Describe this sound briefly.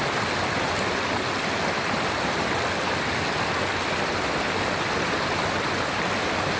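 River rapids: a steady, even rush of water.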